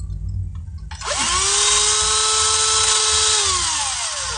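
Small handheld electric drill spinning up about a second in and running steadily for about two and a half seconds. It then winds down as the trigger is released, and starts up again right at the end.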